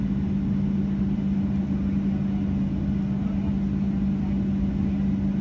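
Steady engine and airflow noise inside the cabin of a Boeing 737-700 with CFM56-7B turbofans, carrying an even low hum.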